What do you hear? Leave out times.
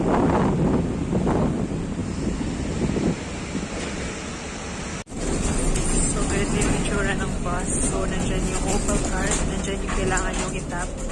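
Outdoor street noise with wind buffeting the microphone.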